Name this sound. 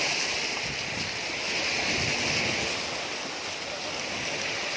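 sea waves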